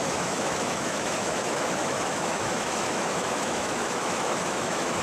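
Fast mountain stream rushing over rocks and logs: a steady, loud wash of white water close by.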